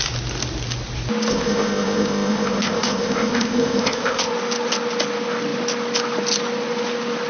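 Hands working soft clay on a plastic-covered board: scattered faint clicks and light taps. A steady faint hum comes in about a second in.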